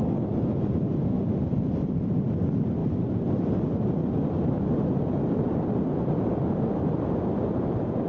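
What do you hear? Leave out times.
A motorboat under way, its engine running with a steady drone.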